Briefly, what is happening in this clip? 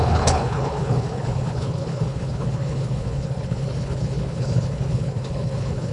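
Broan range hood exhaust fan running at low speed, a steady motor hum with air rushing.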